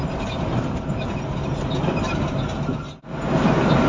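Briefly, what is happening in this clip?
Steady engine and road noise inside a moving intercity coach at highway speed.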